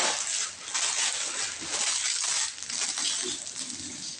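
Clear plastic packaging crinkling and rustling in irregular bursts as it is pulled open and handled, loudest right at the start.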